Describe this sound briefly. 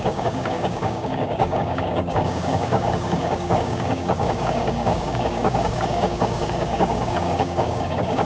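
Foot-pedal rice thresher running: its wire-toothed drum spins and strips the grain from sheaves of rice straw held against it, making a continuous, even noise without pauses.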